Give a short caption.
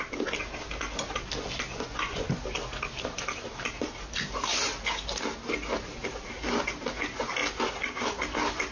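Close-up eating sounds: chewing and other mouth noises, with a spoon clinking and scraping on a plate between bites, in many short irregular clicks and crackles.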